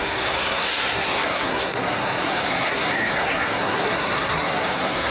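Steady outdoor hiss with a brief louder swish about a second in, typical of ski edges scraping across hard snow in a slalom turn; a single sharp click near two seconds.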